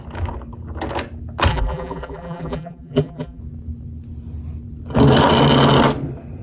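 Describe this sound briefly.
Hard plastic popcorn bucket shaped like a car being handled on a table: irregular clicks and rattles.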